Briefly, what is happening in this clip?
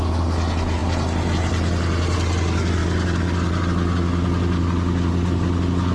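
Scania V8 heavy-haul truck pulling a loaded low-loader, its engine running steadily under load.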